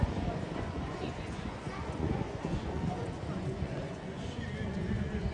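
People talking, with many short clopping knocks throughout.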